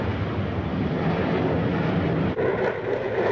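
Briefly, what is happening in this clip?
Jet noise from USAF Thunderbirds F-16 fighter jets flying past.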